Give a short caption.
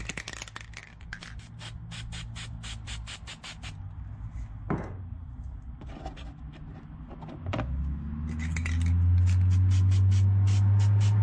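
Aerosol can of gasket tack spray being shaken, its mixing ball rattling in quick runs of clicks, with a few single knocks.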